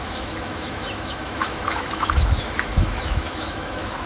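A puppy splashing and pawing in shallow water in a plastic paddling pool: scattered light splashes, with two dull low thumps a little past halfway.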